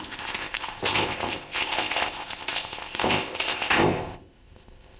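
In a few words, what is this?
tea pouch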